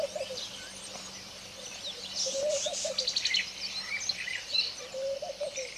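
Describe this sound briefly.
Wild birds chirping and calling in a busy chorus.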